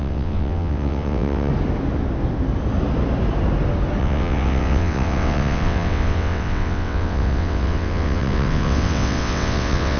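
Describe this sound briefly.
City street traffic: vehicles passing steadily.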